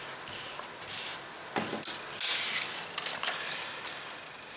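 Paper rustling as a printed sheet is slid and lifted off a pad of paper, in a few short rustles with a sharp tick about two seconds in.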